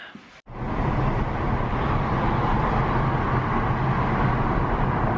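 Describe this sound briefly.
Steady road and engine noise heard from inside a moving car.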